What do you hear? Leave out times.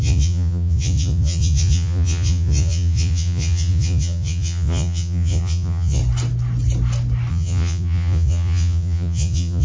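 Grooming shears snipping through a Bichon puppy's coat: a quick run of short, crisp snips, over a steady low hum.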